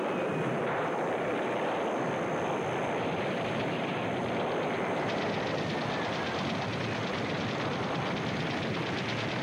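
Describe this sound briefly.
Battle sound of a wartime air attack on a ship: continuous noise of warplane engines mixed with gunfire.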